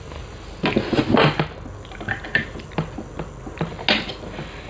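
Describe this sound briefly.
Close handling noises.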